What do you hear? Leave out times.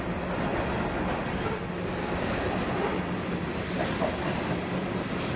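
A long freight train's tank cars and covered hoppers rolling past close by: a steady rumble of steel wheels on the rails that goes on without a break.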